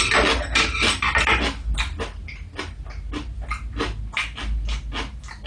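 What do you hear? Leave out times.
Eating sounds from a man having sundae-gukbap: chewing with many small clicks and taps of metal chopsticks against a saucepan.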